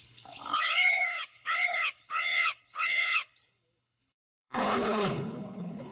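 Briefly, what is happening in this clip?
A series of animal calls: four short rising-and-falling calls in quick succession.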